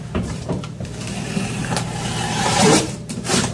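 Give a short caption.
A cardboard shipping carton set down with a knock.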